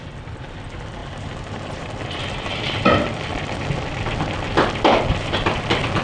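Shrimp, scallop and vegetable stuffing sizzling as it cooks down in a skillet, the sizzle growing louder, with a couple of sharp knocks about two and a half and four and a half seconds in.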